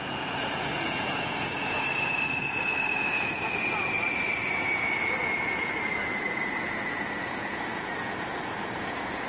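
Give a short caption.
Heavy military KrAZ trucks passing close by in a column, their diesel engines running loudly and steadily, with high whines that slowly fall and rise as they go by.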